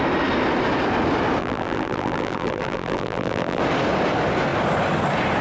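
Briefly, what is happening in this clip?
Airbus A350-900 on final approach.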